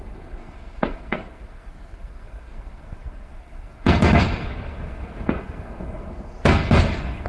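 Distant aerial fireworks shells bursting. A quick pair of light pops comes near the start, then loud bangs about four and six and a half seconds in, each followed by a few quicker cracks, with smaller single pops between.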